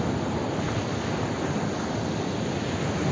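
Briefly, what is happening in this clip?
Surf from a choppy sea breaking on a rocky shore, heard as a steady rush that swells and eases slowly, with wind mixed in.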